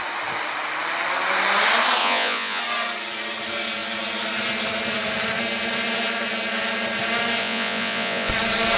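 A small quadcopter's electric motors and propellers whine, rising in pitch as they spin up for lift-off about one and a half seconds in, then holding a steady hover pitch. About a second before the end the sound suddenly gets louder, with a low rumble added.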